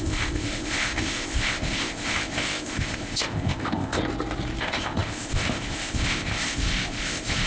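Paint roller on an extension pole spreading wet floor finish across a hardwood floor in repeated back-and-forth strokes, with a couple of sharp clicks around the middle.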